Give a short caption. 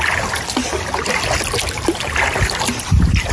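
Eddyline Skylark sit-inside kayak being paddled through choppy water: irregular splashes of the paddle blades and water slapping against the hull. Wind gusts buffet the microphone several times.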